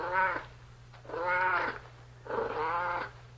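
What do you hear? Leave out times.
Domestic cat meowing repeatedly.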